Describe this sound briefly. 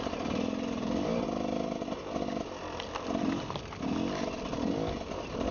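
Enduro motorcycle engine revving up and back down over and over as the rider works the throttle along a twisty forest trail.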